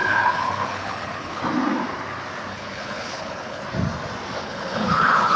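Road traffic passing, a steady rush of vehicles that swells louder toward the end as one passes closer. A short low thump about two-thirds of the way through.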